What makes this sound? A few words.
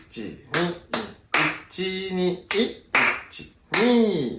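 hand claps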